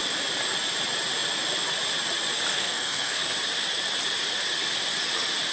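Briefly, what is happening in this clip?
Steady drone of insects in forest, with a thin high whine held above it and an even hiss underneath.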